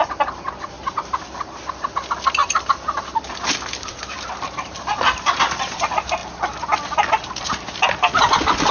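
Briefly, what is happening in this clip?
Chickens clucking and calling steadily in short repeated notes.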